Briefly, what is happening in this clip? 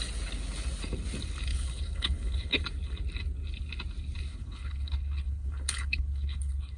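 A man chewing a mouthful of fried meat pie (belyash), with scattered soft clicks and smacks, over a steady low hum in a car cabin.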